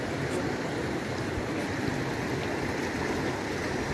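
Shallow river water running steadily over a rocky bed.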